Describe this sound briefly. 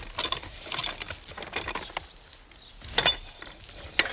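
Hand-pumped Daisy No. 2 bellows vacuum cleaner being worked: irregular clacks and creaks from its crank and bellows.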